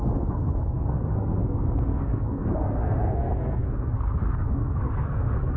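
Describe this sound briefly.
Small motorboat running fast across choppy sea: a loud steady rumble of wind buffeting the microphone mixed with the engine and spray hissing off the hull.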